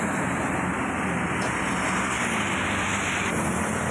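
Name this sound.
road traffic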